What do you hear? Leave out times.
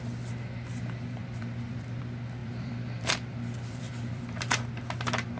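Paper being handled and a glue stick rubbed over a torn paper strip.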